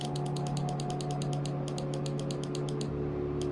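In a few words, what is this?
computer mouse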